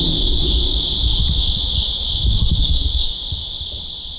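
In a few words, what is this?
drone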